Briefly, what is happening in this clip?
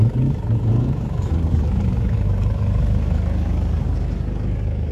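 A car's engine revving in rising surges under load as it drives up and over a steep bump.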